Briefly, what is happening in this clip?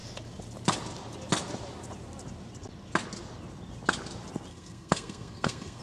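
A run of sharp knocks, about seven spread unevenly, as a person's feet and hands strike a railing during parkour vaults and balancing.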